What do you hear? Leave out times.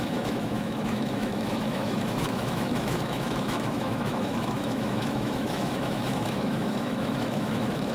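Steady rumble of a bicycle being ridden along a paved path, tyre and wind noise.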